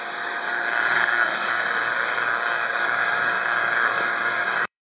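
Robinair VacuMaster 5 CFM two-stage vacuum pump running steadily while evacuating an air-conditioning system; it grows a little louder about half a second in and the sound cuts off suddenly near the end.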